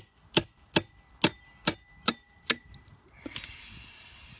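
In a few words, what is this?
pump housing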